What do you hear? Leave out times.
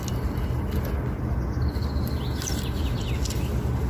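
Outdoor ambience at a lake.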